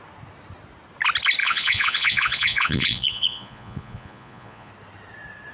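Common bulbul calling: a burst of rapid, harsh chattering notes for about two seconds, ending in a short clear whistled note. A faint falling whistle follows near the end.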